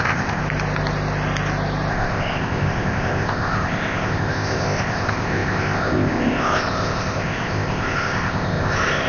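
Steady background hiss with a low, even hum from the recording, and a faint click about half a second in.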